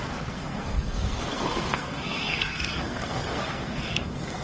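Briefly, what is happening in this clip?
Wind buffeting the microphone over small waves lapping at the shoreline.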